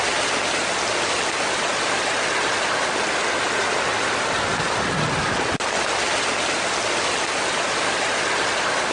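Meltwater from the melting Athabasca Glacier running fast down a narrow channel cut into the ice, a steady rush of water with a momentary break about five and a half seconds in.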